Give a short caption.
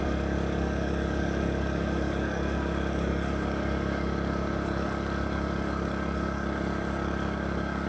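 Steady mechanical hum of a Pulsar PG2000iS inverter generator running with an RV rooftop air conditioner's fan on. The AC compressor has not yet started.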